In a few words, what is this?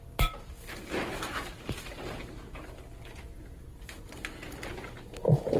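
metal tools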